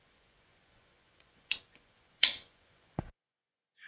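Three short sharp clicks and knocks of hard plastic kit parts being handled, spaced under a second apart, the last a duller knock that cuts off suddenly.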